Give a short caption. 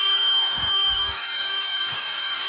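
Ridgid R86116 brushless cordless hammer drill running with no load in high gear, a steady motor-and-gearbox whine.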